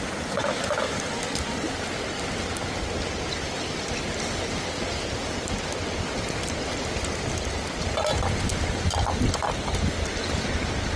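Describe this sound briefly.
Steady rush of a stream's running water.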